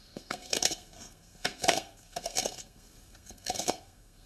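Abrasive rubbing inside a carved wooden horn bell, smoothing rough spots on the inner wall, in several short scratchy strokes.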